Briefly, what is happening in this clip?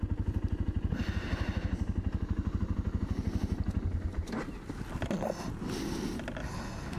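Single-cylinder engine of a BMW F650GS Dakar motorcycle idling with a fast, even thump, heard from the saddle.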